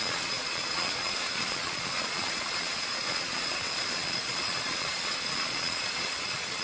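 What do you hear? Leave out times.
Helicopter noise heard inside the cabin: a steady rush of engine and rotor with a steady high-pitched whine.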